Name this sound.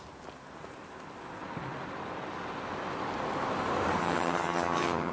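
siren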